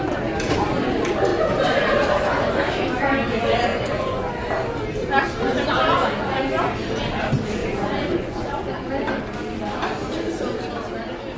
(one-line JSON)
{"title": "Founders Commons, Post Rd, Oakland, CA, USA - Supper at Founders Commons", "date": "2018-10-09 18:39:00", "description": "I use Zoom H1n to record the sound of Mills students having supper at Founders Commons which is the main dining place of Mills College. The atmosphere is good, people are relaxed.", "latitude": "37.78", "longitude": "-122.18", "altitude": "60", "timezone": "America/Los_Angeles"}